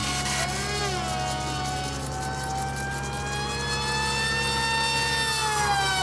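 Electric motor and propeller of a small RC flying wing whining at high speed overhead, its pitch sliding up and down as the plane turns and passes, then falling near the end as it flies away.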